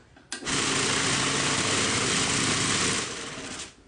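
Vibratory tumbler switched on about half a second in: a steady motor hum under a loud hissing rattle of the media churning in the bowl. It is switched off after about three seconds and winds down over the next half second or so.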